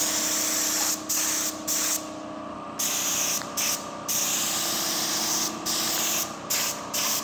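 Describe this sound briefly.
Compressed-air gravity-feed spray gun hissing as it sprays paint. The trigger is let off for a moment many times.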